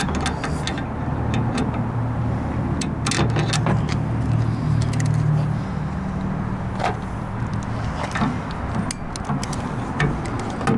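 Milwaukee cordless drill working into the steel rail of a truck-bed rack, a low steady drone that is strongest midway, with scattered metal clicks and knocks.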